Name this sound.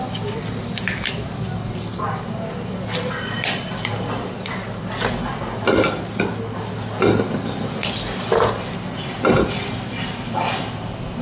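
vegetable stems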